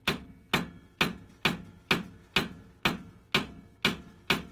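Hammer tapping steadily, about two blows a second, driving a wooden last down into a balsa space derby rocket body held in a wooden block.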